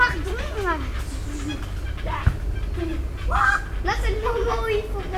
Mont-Saint-Guibert, Belgique - Children playing
Children are playing with a trampoline in the garden. It's a saturday evening and all is quiet.
Mont-Saint-Guibert, Belgium, 21 May 2016